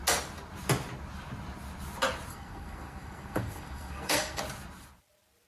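Five faint, irregular clicks and taps as a hand wipes the espresso machine's metal steam wand with a cloth, the wand knocking lightly.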